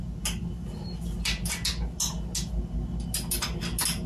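Allen wrench tightening a screw in the metal crossbar of a standing-desk frame: irregular light clicks, several a second, coming in two short runs.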